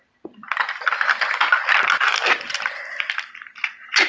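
Crinkling and crackling of plastic and paper wrapping being peeled off the miniatures from a Zuru Mini Brands capsule: a dense run of small rapid crackles, thinning out after a few seconds with a last cluster near the end.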